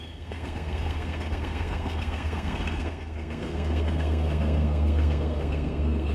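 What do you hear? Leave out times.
LHB passenger coaches rolling past on the rails with steady wheel-on-rail noise.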